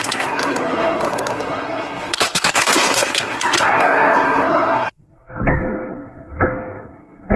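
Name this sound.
machine gun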